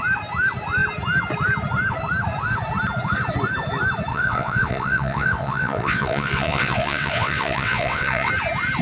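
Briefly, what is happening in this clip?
Motorcade escort siren sounding a fast yelp.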